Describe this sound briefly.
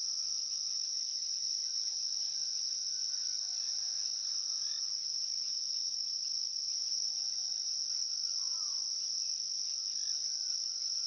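Dawn chorus of crickets: one continuous, steady high-pitched trill.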